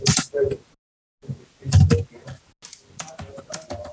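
Typing on a computer keyboard: faint, irregular keystroke clicks, with a short break about a second in.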